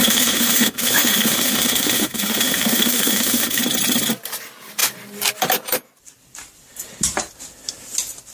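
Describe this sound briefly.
Hand file rasping rapidly on a small steel rear sight clamped in a bench vise: two long runs of fast, even filing strokes.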